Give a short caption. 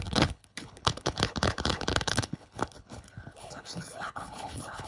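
Long acrylic nails rapidly tapping and scratching on ridged, metallic-finish phone cases, a dense stream of clicks and scrapes.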